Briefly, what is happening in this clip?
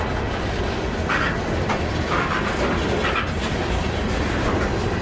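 Loaded CSX open-top hopper cars of a freight train rolling past close by: a steady rumble of steel wheels on the rails, with occasional clicks of wheels over rail joints.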